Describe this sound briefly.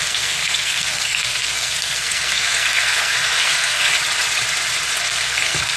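Salmon pieces sizzling in hot oil in a nonstick frying pan as more pieces are laid in, a steady frying hiss.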